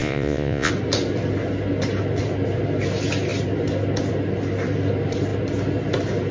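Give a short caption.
Hands slapping and patting aftershave splash onto wet face and neck.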